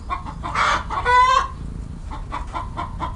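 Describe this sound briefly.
Newborn kittens mewing: repeated thin, high-pitched cries, some in quick runs.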